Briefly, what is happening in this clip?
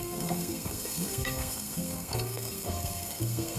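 Diced onion, carrot and celery sizzling in hot oil in an aluminium pressure cooker, with a few sharp clicks of a utensil on the metal as they are tipped in and stirred. The sizzle shows the pan is hot enough for the vegetables to start caramelizing.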